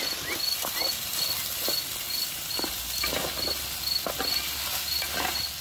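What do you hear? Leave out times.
Food sizzling as it fries in a pan, with the clicks and scrapes of stirring.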